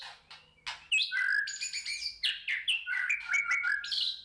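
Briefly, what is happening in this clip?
Male white-rumped shama (murai batu) singing loudly and almost without a break: varied gliding whistled phrases mixed with harsh, rapid clicking and chattering notes, with a few short pauses.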